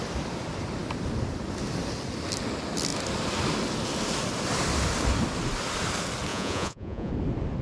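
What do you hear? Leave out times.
Sea waves washing against a rocky shore, a steady rush of surf with wind buffeting the microphone.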